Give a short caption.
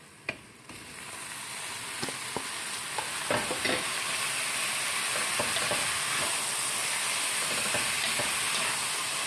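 Wooden spatula knocking and scraping as onions and spices are stirred in a pot.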